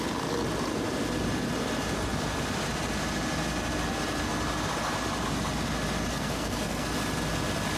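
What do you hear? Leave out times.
Heavy diesel engines of an asphalt paver and road roller running steadily during asphalt paving.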